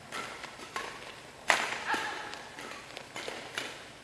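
Badminton rackets striking a shuttlecock several times in quick succession during a doubles rally: sharp cracks that echo in the hall, the loudest about a third of the way in. Court shoes squeak briefly between shots.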